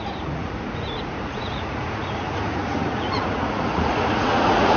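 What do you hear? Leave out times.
Day-old black swan cygnets peeping.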